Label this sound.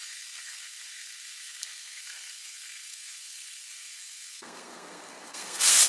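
cloth rubbing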